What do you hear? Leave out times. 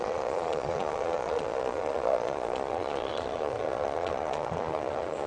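Gauge 0 model train, an LNER B1 locomotive hauling Pullman coaches, running past on metal track: a steady rattle of wheels on rail that grows louder as the coaches pass.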